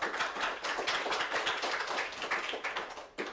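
Audience applauding: many hands clapping densely, dying away near the end.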